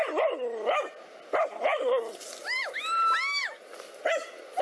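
Dog barking and yelping in quick, agitated bursts while confronting a snake, with a run of higher-pitched yelps about two and a half seconds in.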